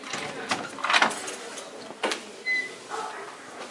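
Keys worked in the lock of a wooden door: a few sharp clicks and jingles about a second in and again just after two seconds, as the lock is turned and the door is opened.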